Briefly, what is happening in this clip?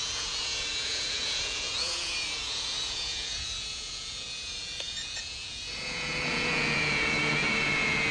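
Quadcopter drone's electric motors and propellers whining steadily, the pitch wavering a little as the throttle shifts.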